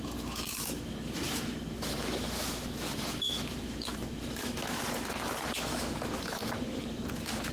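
Close-up crunching and chewing of Lay's Classic potato chips: a string of sharp, irregular crackles, thickest about half a second in and again in the second half. Some crinkling of a paper sandwich wrapper being handled is mixed in.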